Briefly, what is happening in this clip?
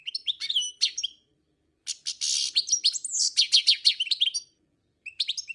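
Bird chirping in quick, high-pitched twittering runs that come in several bursts with short silent gaps between them.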